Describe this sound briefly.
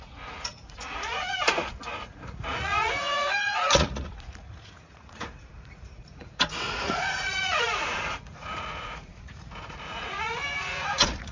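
JCB 3DX backhoe loader's cab door squeaking on its hinges as it is swung open and shut several times.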